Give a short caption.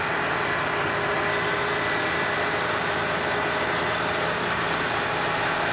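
Truck's Caterpillar C7 diesel engine running steadily under load, powering the hydraulic digger auger on the knuckleboom crane as it bores into the soil.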